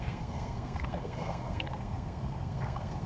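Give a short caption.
Kayak paddle strokes in calm water: the blades dipping, with small splashes and drips, over a steady low rumble.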